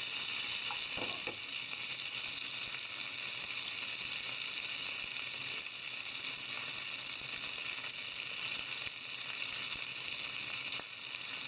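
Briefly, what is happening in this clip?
Shrimps sizzling hard in hot oil in a frying pan, browning to the point of charring, with a few knocks and scrapes of a spatula turning them.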